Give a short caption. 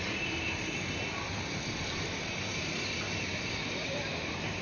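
Steady outdoor background noise, a continuous hiss and rumble typical of distant city traffic.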